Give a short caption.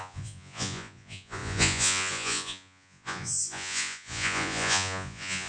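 A cardboard shipping box being handled and opened, with brown kraft packing paper crinkled and pulled out: irregular bursts of rustling and scraping.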